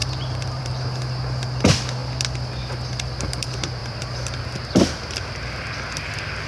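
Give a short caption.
A wood-fired bottle-neck kiln burning during a glaze firing.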